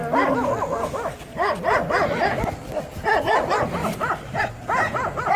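Dogs barking over and over in short, repeated barks.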